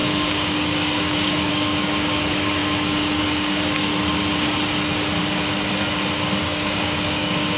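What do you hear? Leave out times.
Steady machine whir from a motor running continuously, with a constant low hum and a hiss over it.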